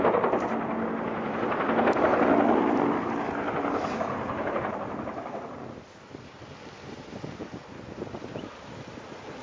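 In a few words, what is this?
bushfire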